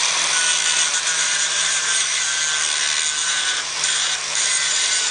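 Angle grinder with a 1/8-inch dual-purpose grinding wheel grinding out the end of a fillet weld on edge: a steady harsh grinding over the motor's even hum, briefly lighter about four seconds in.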